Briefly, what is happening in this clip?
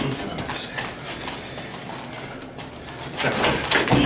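Two people sparring light-contact kung fu: irregular footsteps and scuffs on foam mats and occasional light strikes, with short vocal sounds from the fighters.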